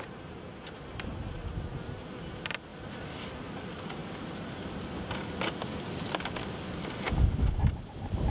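Honey bees buzzing steadily around an open nuc hive, with a few light clicks as its wooden frames are handled. Heavy low rumbles on the microphone come in near the end.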